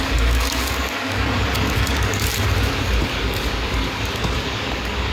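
Plastic bags and cardboard packaging rustling and crinkling as hands handle the contents of a box, with short crackles clustered about one and a half seconds in, over a steady low rumble.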